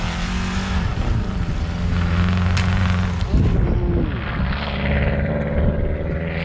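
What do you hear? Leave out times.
Rallycross car engine revving hard as the car slides on snow, its pitch climbing and falling again and again as the driver accelerates, lifts and shifts.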